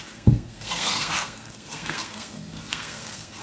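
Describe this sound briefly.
Hands squeezing and rubbing crumbly cottage-cheese-and-flour dough in a ceramic bowl: repeated soft rustling and squishing. Three dull knocks of the bowl.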